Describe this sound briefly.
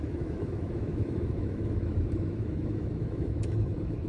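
Steady low rumble of a car moving at road speed, heard from inside the cabin: tyre and engine noise.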